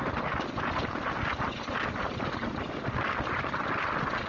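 Wind rushing past and buffeting the microphone, over the steady running of a Class 33 diesel locomotive's Sulzer eight-cylinder engine and its wheels on the track.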